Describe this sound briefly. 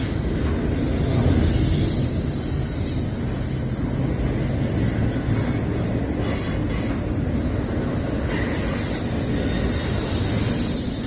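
Double-stack intermodal well cars rolling past on a curve: a steady rumble of steel wheels on rail with high-pitched wheel squeal and some clickety-clack.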